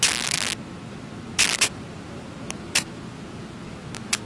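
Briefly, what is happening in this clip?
Steady low rush of river water, broken by scattered sharp clicks and two short rustling bursts.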